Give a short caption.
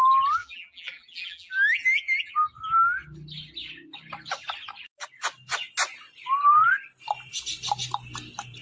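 Ringneck parrot calling.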